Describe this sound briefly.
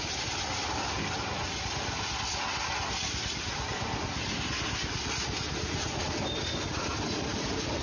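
High-pressure washer jet hissing steadily as it blasts mud off a tractor's rear tyre and rotary tiller, the spray loudening and easing as it strikes metal and tyre.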